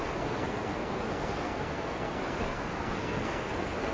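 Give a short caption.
Sea waves breaking and washing onto the shore.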